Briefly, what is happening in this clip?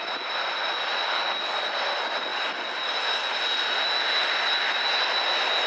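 Jet engines of a Boeing E-767 AWACS aircraft, its two General Electric CF6 turbofans, running as it flies past, a steady jet noise with a high whine.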